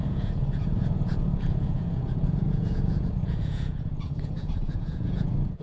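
Motorcycle riding over a rough dirt-and-rock track: a heavy, fluttering low rumble with scattered knocks and rattles from the bumps. The sound drops out for a moment near the end, then carries on steadier.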